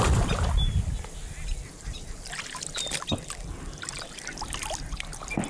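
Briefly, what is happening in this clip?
Water sloshing and splashing in a steady rhythm of strides as a person wades through a shallow marsh pool.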